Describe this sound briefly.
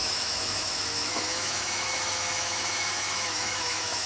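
Air Hogs Vectron Wave toy flying disc hovering, its small electric motor and rotor giving a steady high-pitched whine.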